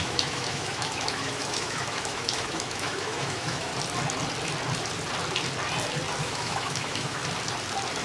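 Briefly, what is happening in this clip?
Heavy rain falling steadily on leafy trees: an even hiss with many separate drop hits scattered through it.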